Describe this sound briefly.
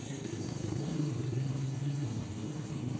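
Street traffic.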